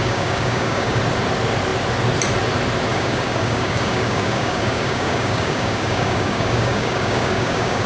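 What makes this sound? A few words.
room tone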